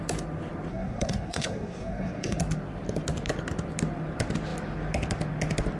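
Typing on a computer keyboard: irregular runs of key clicks as a password is entered, with the loudest keystrokes about a second in. A steady low hum runs underneath.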